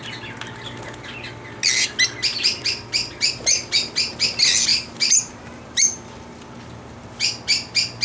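Small caged parrots, lovebirds and budgerigars, giving short, shrill chirps in quick runs, starting about two seconds in and breaking off for a moment past the middle before starting again.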